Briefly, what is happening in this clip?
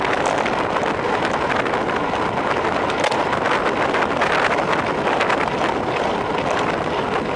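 Steady wind rushing over a handlebar-mounted camera's microphone as a road bike descends at speed.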